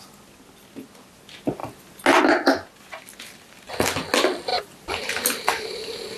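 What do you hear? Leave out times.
Handling noise from a plastic Mustool X1 clamp meter and its test leads being moved by hand on a work mat: a series of clicks, knocks and rattles.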